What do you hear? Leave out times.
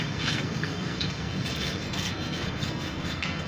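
Hand scraper scraping old paint off a steel gate in short, irregular strokes.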